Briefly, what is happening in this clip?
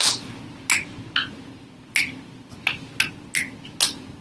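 A series of about eight sharp clicks at irregular intervals, over faint room hum.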